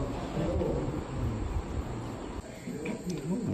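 Insects chirring steadily at a high pitch, with faint voices murmuring beneath; close speech begins near the end.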